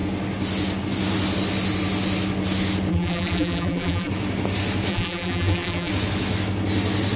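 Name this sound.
spray gun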